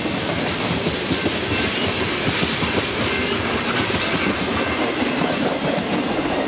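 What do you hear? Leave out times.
BNSF freight train passing at speed.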